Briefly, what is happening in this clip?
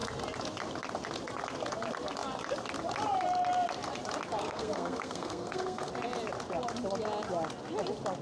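Marching footsteps of a parade column passing, mixed with spectators clapping in dense quick claps and crowd voices.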